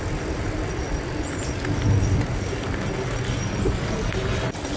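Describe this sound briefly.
E-bike ride: steady low rumble of wind on the microphone and tyre noise, with a faint wavering hum and a few small clicks and rattles.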